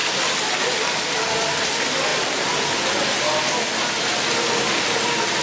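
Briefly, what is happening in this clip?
Water jets and sprayers of a splash-pad play structure hissing and splashing steadily, with voices in the background.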